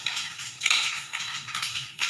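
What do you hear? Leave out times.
Dried red chillies and cloves frying in hot oil in a wok, sizzling with a dense crackle of tiny pops that swells and eases unevenly.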